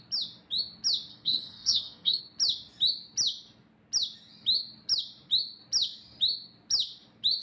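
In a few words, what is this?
sunbird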